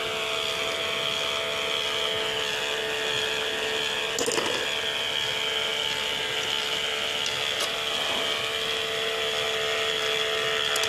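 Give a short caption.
A K'nex ball machine lift running: its small electric motor and plastic gears give a steady whine.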